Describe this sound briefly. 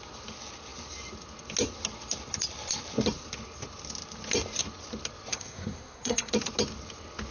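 Ratcheting wrench clicking as it is worked back and forth on a nut, giving sharp single clicks and short irregular clusters of clicks.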